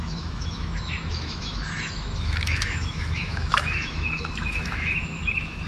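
Small birds chirping faintly over a low outdoor rumble, with a sharp click about three and a half seconds in and a thin steady whistle over the last two seconds.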